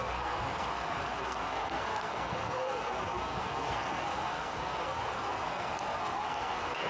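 Ambience of an outdoor football match: a steady rushing noise with faint, distant players' voices, and one short sharp sound about seven seconds in.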